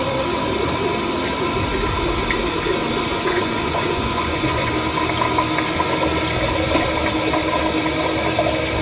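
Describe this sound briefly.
Single-serve coffee maker brewing: its pump hums steadily while a thin stream of coffee pours into a glass jar.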